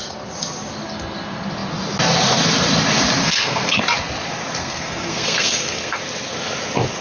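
Lamb mince on metal skewers sizzling over hot charcoal on a Weber kettle grill, with scattered sharp crackles and pops. The sizzle gets louder about two seconds in.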